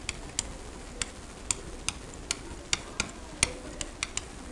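A stylus tapping and clicking on a pen tablet during handwriting: sharp, irregularly spaced clicks, about three a second, over a steady background hiss.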